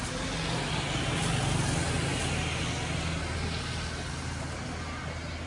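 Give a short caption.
Street traffic.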